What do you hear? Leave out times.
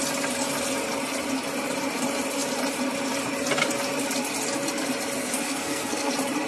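Shower water running steadily, with a steady low hum underneath.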